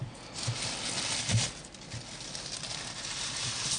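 Soft plastic bag rustling and crinkling in faint, uneven stretches as the microscope body is unwrapped from it, with one light knock about one and a half seconds in.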